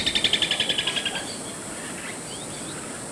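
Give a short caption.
Outdoor rural ambience: a steady high insect drone.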